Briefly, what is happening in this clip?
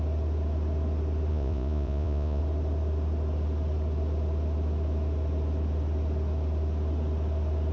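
Steady drone of a Van's RV-6A's piston engine and propeller in flight, heard in the cockpit: a constant low hum with a few faint steady tones above it.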